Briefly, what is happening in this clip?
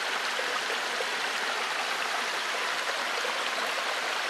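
Shallow stream running low, trickling and splashing over moss-covered limestone tufa terraces (sinter steps) in a steady, even water sound.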